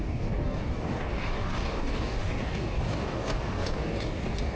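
Wind buffeting an action camera's built-in microphone: a steady, uneven low rumble, with a few faint clicks.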